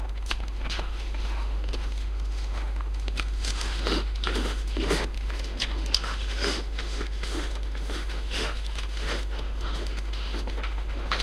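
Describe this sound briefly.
Close-miked crackling and crunching of a whole roast chicken being torn apart by gloved hands, its skin and joints snapping and tearing.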